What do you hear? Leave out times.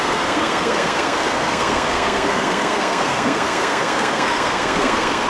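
River current running in an even, steady rush of water.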